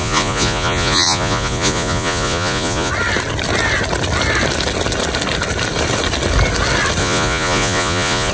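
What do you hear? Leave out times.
Metal skimmer stirring and scraping rice in a large aluminium pot of bubbling matar pulao, with several sharp clinks of metal on the pot, as the last of the cooking water boils off. Faint honking of poultry now and then.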